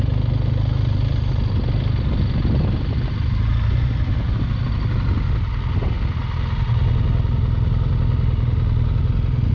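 BMW R1200GS boxer-twin engine running steadily as the motorcycle rides slowly along a gravel trail. An even hiss of wind and tyre noise runs under it.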